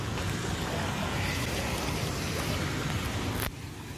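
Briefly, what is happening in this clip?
Steady low rumble of outdoor wind and road traffic noise.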